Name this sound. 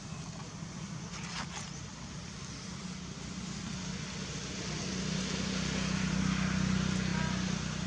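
vehicle engine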